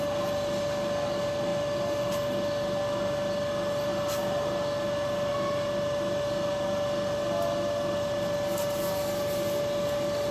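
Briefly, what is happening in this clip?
Steady background hum with one constant unbroken tone.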